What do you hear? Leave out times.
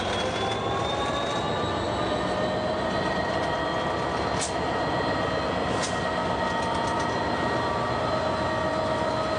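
NSW 82 class diesel-electric locomotives, with EMD two-stroke diesel engines, working past at close range on a coal train. It is a loud, steady multi-tone engine note that rises a little in pitch now and then.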